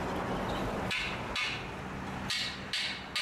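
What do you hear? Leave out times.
Hammer striking a manhole riser ring to seat it in the manhole frame.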